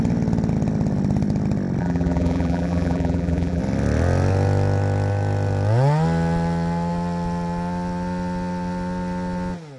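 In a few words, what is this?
brush cutter engine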